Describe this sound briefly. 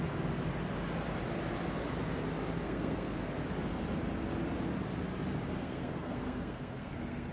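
Police vehicles of a convoy driving past on a street.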